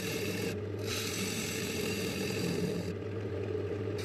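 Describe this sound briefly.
Wood lathe running with a steady motor hum while a tool or abrasive rubs and scrapes against the spinning paduk blank.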